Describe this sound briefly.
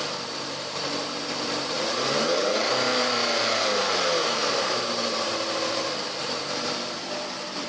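A steady hum.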